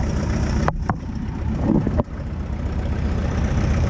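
Open-top 4x4 jeep's engine running with a steady low rumble, heard from the vehicle's side, with a couple of brief knocks about one and two seconds in.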